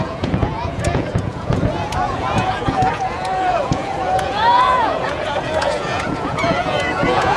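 Fireworks display bursting: many sharp bangs and low thuds in quick succession. Spectators' voices talk and call out over them.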